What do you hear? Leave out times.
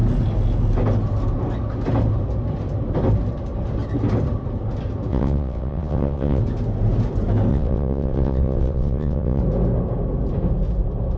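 Interior running noise of a JR Kyushu 787 series electric express train in motion.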